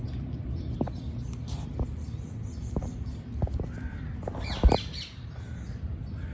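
Harsh animal calls, once about three and a half seconds in and again more faintly near the end, with a few soft knocks and one louder thump, over a low steady rumble.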